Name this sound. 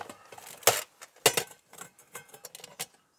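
camp cookware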